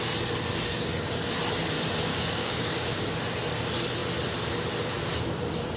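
Kitchen tap running into a container to draw water for thinning the chili: a steady hiss that cuts off about five and a half seconds in.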